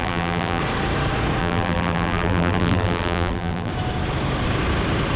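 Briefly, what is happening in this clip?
Sodi RT8 rental go-kart's engine running at speed, heard from the seat with heavy wind buffeting on the camera microphone. The sound is steady and loud, dipping briefly a few times.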